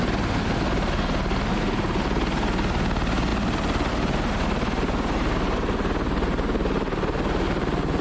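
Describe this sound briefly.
Tour helicopter running on the pad.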